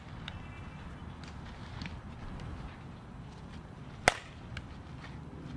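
Softball bat hitting a ball with a sharp crack about four seconds in. A fainter hit comes right at the start. Steady low rumble underneath.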